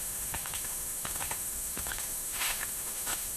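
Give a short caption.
A small hand digging tool scraping and knocking into soil and dry leaf litter in irregular clicks and scrapes.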